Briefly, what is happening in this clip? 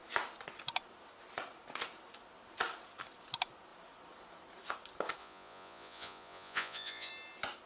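A tarot deck being shuffled and handled: irregular soft riffles and taps of the cards.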